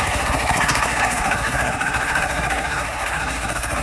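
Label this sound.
tractor engine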